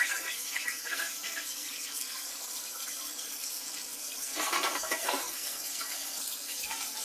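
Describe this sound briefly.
Water running and splashing onto a tiled bathroom floor from a hose, a steady hiss.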